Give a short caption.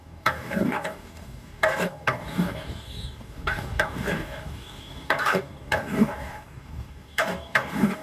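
A long metal ladle scraping and knocking against the inside of a large brass cooking pot (pital handi) while a big batch of raw mutton is stirred.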